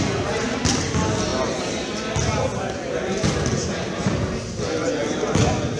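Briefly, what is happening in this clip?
Basketball bouncing on a hardwood gym floor, repeated thuds.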